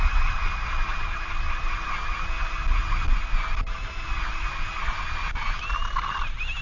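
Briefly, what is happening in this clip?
Wind buffeting the microphone out on open lake ice, a steady rumbling rush with a thin, wavering high whine running through it.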